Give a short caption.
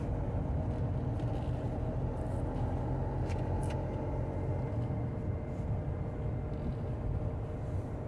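A car driving slowly, heard from inside: a steady low engine and road rumble with a faint constant hum above it.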